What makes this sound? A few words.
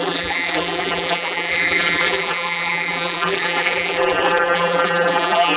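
go-kart engine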